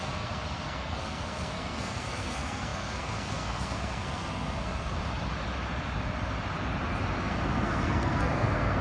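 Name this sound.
jet airliner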